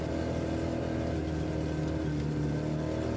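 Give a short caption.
Steady motor hum made of several pitched tones, drifting slowly up and down in pitch without sharp revs.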